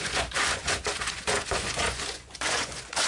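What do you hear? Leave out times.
Scissors snipping through a plastic tarp, the sheet crinkling and crackling in quick, dense bursts as it is cut and handled.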